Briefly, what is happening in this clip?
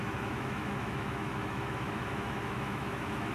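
Heavy diesel machinery engines running steadily.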